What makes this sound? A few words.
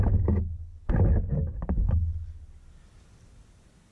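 ratchet wrench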